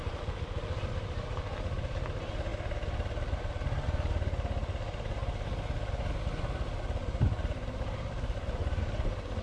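Honda Super Cub C125's single-cylinder engine running steadily on the move, under a heavy choppy low rumble of wind on the microphone. A brief thump about seven seconds in.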